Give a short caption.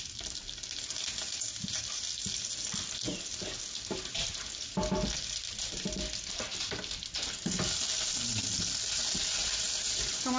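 Melted butter with herbs and seasonings sizzling steadily in a nonstick frying pan, with bacon frying in a small pot beside it. A utensil scrapes and stirs through the pan, and there are two louder knocks of a utensil against the pan.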